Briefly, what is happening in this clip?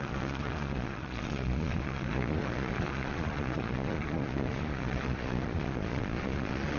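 Heavy wind noise on the microphone of a handlebar-mounted phone as a mountain bike rolls down a dirt and gravel road, with the knobby tyres rumbling over the gravel.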